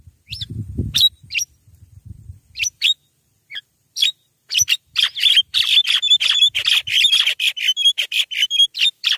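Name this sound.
myna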